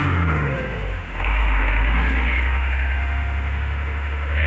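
Off-road 4x4's engine running: revs rise briefly at the start, dip about a second in, then settle into a steady low drone.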